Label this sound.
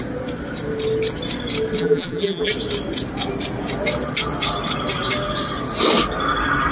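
brush scrubbing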